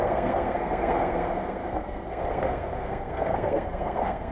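Lada Niva 4x4's engine running under load as it crawls over a pile of logs, with a few short knocks late on.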